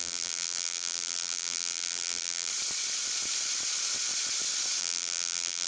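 Compressed-air blow gun with a choked-down nozzle blowing a steady, loud hiss of air at an apple held in a palm, spinning the apple up.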